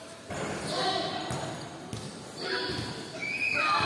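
Players shouting and calling out, the loudest sound, with a basketball bouncing on the court now and then. Everything echoes in a large covered hall.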